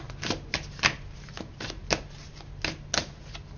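Tarot cards being shuffled by hand: an irregular run of crisp card snaps, a few a second.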